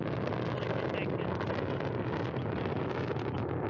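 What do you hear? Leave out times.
Soyuz rocket's first-stage engines.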